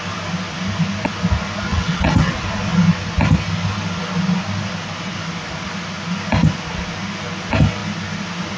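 Computer mouse clicking: about five sharp clicks spread over several seconds, several of them in quick pairs, over a low steady hum.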